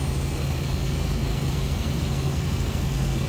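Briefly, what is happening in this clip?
Helicopter in flight heard from inside the cabin: a steady drone of engine and rotor with a strong, constant low hum.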